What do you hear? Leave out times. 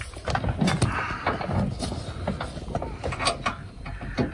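Irregular clicks, rattles and light knocks of hands working on the metal swivel plate and fittings under a van's driver's seat.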